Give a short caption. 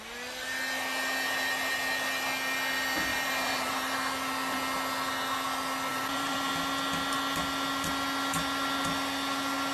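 Electric heat gun blowing hot air.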